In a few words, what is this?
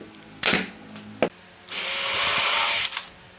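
cordless drill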